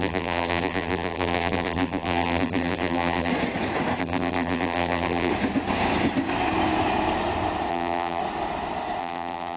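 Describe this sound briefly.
12-coach Indian Railways EMU electric local train sounding one long, steady horn blast as it approaches at speed, running through the station without stopping.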